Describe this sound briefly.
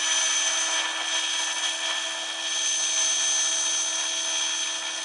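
Radio-controlled model helicopter spooling up.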